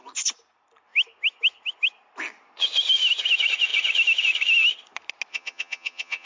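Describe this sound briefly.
A person making mouth noises to catch a puppy's attention. There are a few short rising squeaks.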